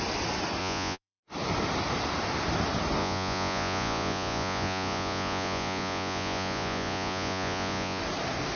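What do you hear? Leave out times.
Floodwater rushing and churning through a canal outlet.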